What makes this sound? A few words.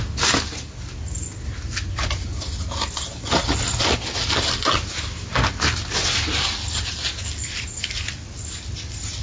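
aluminium foil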